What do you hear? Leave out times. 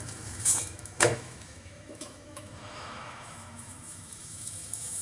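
Mostly quiet.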